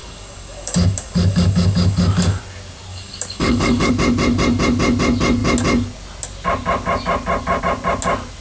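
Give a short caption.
A Shapeoko CNC's stepper motors jogging the router bit down toward the touch probe. The moves come in three bursts of quickly repeated short steps, each burst at a different pitch.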